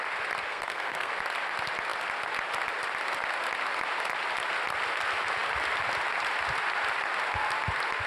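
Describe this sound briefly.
Large audience applauding steadily in a standing ovation.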